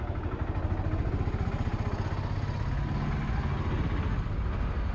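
Tuk-tuk (auto-rickshaw) engine running close by, a steady low note with a fast pulsing beat that fades about three and a half seconds in.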